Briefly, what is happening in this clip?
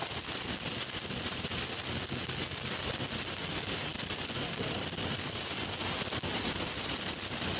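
Black Cat #8 gold wire sparkler burning: a steady fizzing hiss with many sharp little crackles scattered through it.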